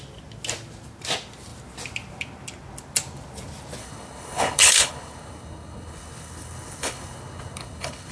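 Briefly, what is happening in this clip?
Scattered light clicks and clinks of hand tools as a 1/2-inch socket is tried on a bolt.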